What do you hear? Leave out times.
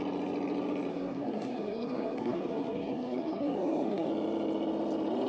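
Simulated engine sound from the KY RC sound kit fitted to a Double Eagle 1/8-scale Land Rover RC crawler, played through the kit's speaker. It holds a steady idle and revs up and back down with the throttle several times.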